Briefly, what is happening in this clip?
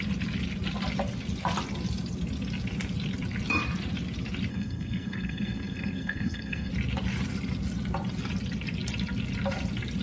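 Fish pieces frying in hot oil in a nonstick frying pan, a steady sizzle, with sharp clicks of a metal spoon knocking against the pan as the pieces are lifted out.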